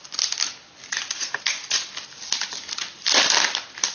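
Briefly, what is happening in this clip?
Thin plastic wrap crackling as it is handled and peeled off a new smartphone.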